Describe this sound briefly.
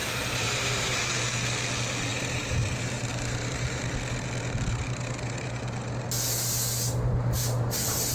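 Angle grinder with a sanding disc running steadily, grinding down the fibreglass of a boat transom.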